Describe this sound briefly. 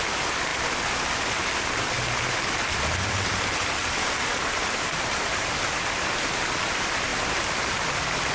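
Many water jets of a fountain splashing down into its pool.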